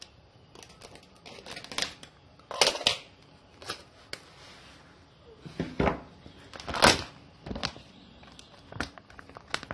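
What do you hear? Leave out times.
Plastic packaging crinkling and rustling as it is handled, in irregular bursts.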